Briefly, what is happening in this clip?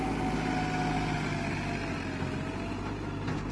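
New Holland 4710 tractor's diesel engine running.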